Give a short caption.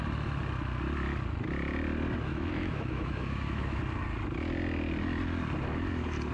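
Dirt bike engine running continuously under constantly changing throttle, heard close up from a handlebar-mounted camera.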